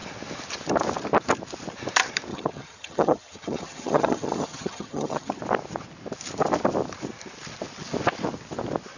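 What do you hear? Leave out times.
Brush crackling and rustling as the gorse scrub is pushed through, with a dog's calls among it.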